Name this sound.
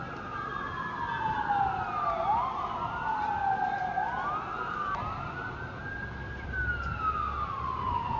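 siren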